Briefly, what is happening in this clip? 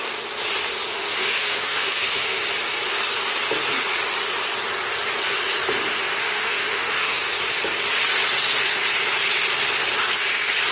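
Beef, rice and sauce sizzling steadily in a hot cast-iron skillet while being stirred with a wooden slotted spoon, with a few light knocks of the spoon on the pan.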